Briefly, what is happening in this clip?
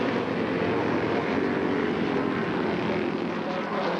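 Several vintage Formula Junior single-seater race cars at full throttle, their engine notes overlapping and climbing and dropping in pitch as they accelerate, shift gears and pass by.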